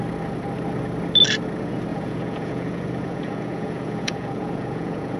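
Steady low hum of an idling vehicle engine. A brief high chirp comes about a second in, and a single sharp click about four seconds in.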